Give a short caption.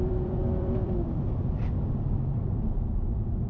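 Cabin noise of a Honda Civic RS e:HEV hybrid being driven flat out: a steady powertrain and road drone.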